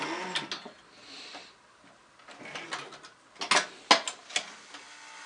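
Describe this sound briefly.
Heavy-duty leather sewing machine stitching through a thick leather knife sheath.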